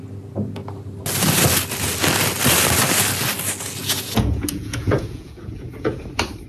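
Plastic wrap crinkling and rustling for about three seconds as it is gathered up. After that come a few light knocks and clinks of items being handled in an open refrigerator, over a low hum.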